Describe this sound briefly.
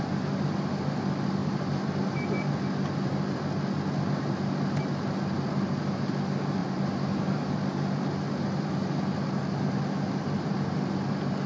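Vehicle engine idling: a steady low hum under a constant hiss.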